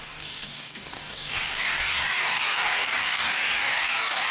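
Crowd in an arena bursting into steady applause about one and a half seconds in, as a table tennis rally ends with a point won. A few faint clicks come before it.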